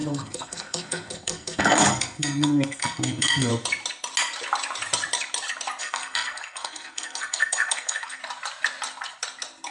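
A utensil beating egg in a white ceramic bowl: quick, light clicks against the bowl, with a louder knock about one and a half seconds in.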